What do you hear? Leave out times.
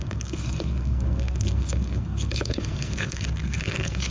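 A flexible plastic mixing cup crinkling and crackling as a cured lump of epoxy is scraped and pried out of it, in irregular bursts of clicks and scrapes.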